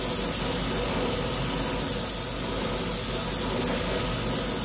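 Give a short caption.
Wood lathe running with a wooden speaker horn spinning on it, being sanded by hand on the inside: a steady rubbing over the motor's hum.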